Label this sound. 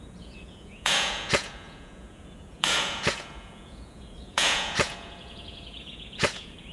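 airsoft gun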